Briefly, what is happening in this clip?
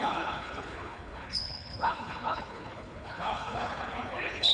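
A basketball bouncing and dribbling on a hardwood gym floor amid the chatter and shouts of players and spectators, echoing in a large hall.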